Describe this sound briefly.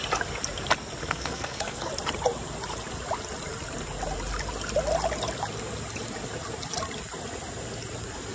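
Water trickling and sloshing as a plastic gold pan is worked in a shallow river.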